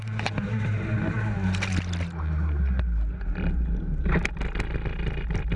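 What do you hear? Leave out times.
Personal watercraft engine running with rushing water and spray.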